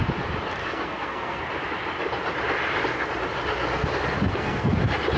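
Steam locomotive working hard as it hauls a rake of passenger coaches along the line, its exhaust and the running of the train making a steady rush with irregular low thumps that grow stronger about three and a half seconds in.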